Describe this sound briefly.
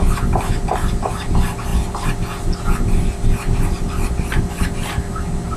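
Irregular rubbing and scraping strokes with many small clicks, over a steady low hum.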